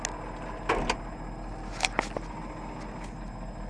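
Ford tow truck's diesel engine idling steadily, heard through the open driver's door. Sharp clicks and knocks from the door and cab interior come near the start, about a second in and about two seconds in.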